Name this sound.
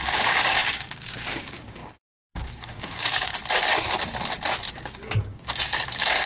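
card pack wrapper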